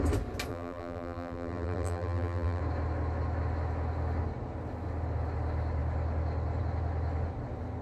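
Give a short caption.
Diesel engine of a Terex AC250-1 all-terrain crane started with the key.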